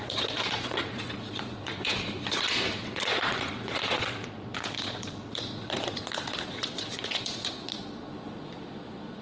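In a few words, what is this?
foil wrapper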